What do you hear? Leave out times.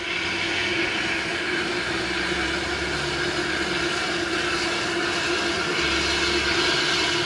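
Steady hissing rush of liquid nitrogen flowing through a transfer hose into dewar tanks and boiling off as vapour, with a steady hum underneath.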